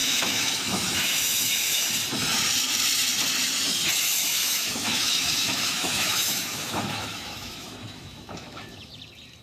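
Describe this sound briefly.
Small narrow-gauge saddle-tank steam locomotive moving off slowly with its cylinder drain cocks open: a loud, steady hiss of steam, pulsed by the exhaust beats.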